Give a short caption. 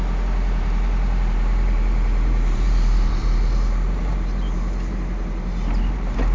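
Diesel engine of a Caterpillar digger running steadily as it works the arm to pull old wooden bridge piles out of the mud.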